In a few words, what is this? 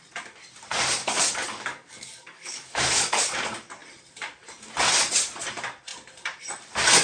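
loom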